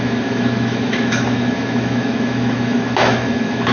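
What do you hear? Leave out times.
A few sharp clicks from a hand tool working the underside of an upturned metal chair's seat.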